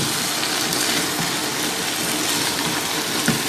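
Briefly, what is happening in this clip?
Chicken, shredded cabbage and bell peppers sizzling steadily as they are stir-fried in a non-stick frying pan. A few soft knocks of the wooden spatula against the pan come through as it tosses the food.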